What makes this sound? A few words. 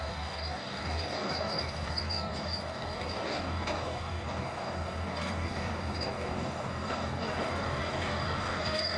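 bulldozer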